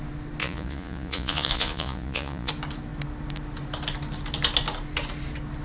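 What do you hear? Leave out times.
Typing on a computer keyboard: runs of keystrokes with short pauses between them, over a steady low hum.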